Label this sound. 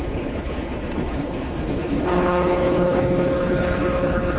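ship horn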